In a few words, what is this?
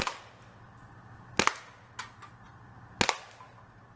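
air pistol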